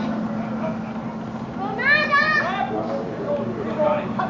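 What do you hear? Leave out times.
Scattered distant voices of players and spectators at an outdoor football game.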